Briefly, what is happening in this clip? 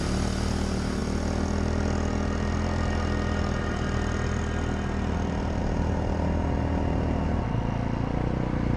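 Irbis Dingo T150 snowmobile's small four-stroke single-cylinder engine running steadily as it rides through deep snow.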